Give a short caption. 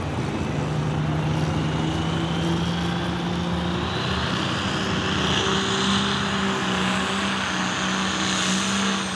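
Turbocharged diesel engine of a John Deere 4560 pro stock pulling tractor running flat out under load as it drags a weight-transfer sled.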